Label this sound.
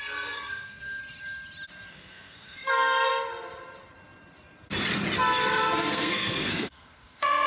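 train horn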